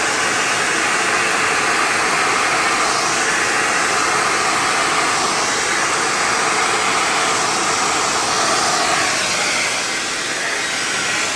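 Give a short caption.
Handheld hair dryer running steadily, blowing wet acrylic paint across a canvas in a Dutch pour.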